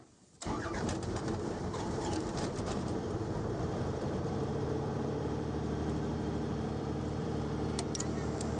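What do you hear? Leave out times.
Robinson light helicopter's piston engine and rotor running on the ground, heard from inside the cabin.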